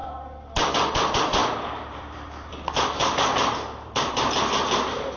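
Airsoft guns firing rapid automatic bursts, a fast clatter of shots. There are three long strings, starting just under a second in, about three seconds in and about four seconds in.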